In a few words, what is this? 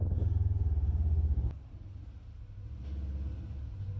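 UTV engine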